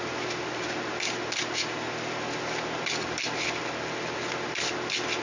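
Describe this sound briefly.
A deck of tarot cards being shuffled by hand, hand to hand.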